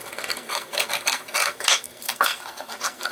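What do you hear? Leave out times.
Wooden parts and hand tools being handled during table assembly: a string of sharp knocks and clicks of wood on wood.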